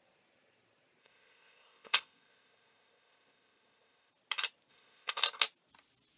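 Small polymer clay charms clicking as they are handled and set down on the tabletop among the other charms: one sharp click about two seconds in, then a few quick clusters of clicks later on.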